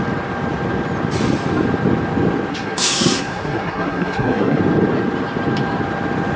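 Argo Sindoro passenger train coaches rolling away over curved track, a steady rumble of wheels on rail. Two short hisses break through, the first about one and a half seconds in and a louder one about three seconds in, along with a few faint clicks.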